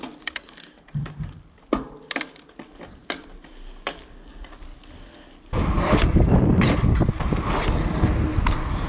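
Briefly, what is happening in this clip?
A mountain bike being handled and rolled off slowly, giving scattered clicks and knocks.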